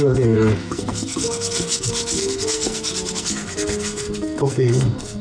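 A stiff brush scrubbing a raw blue swimming crab's shell in quick back-and-forth strokes, a rapid rhythmic scratching.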